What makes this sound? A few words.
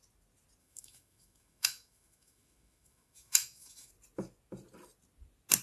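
model kit parts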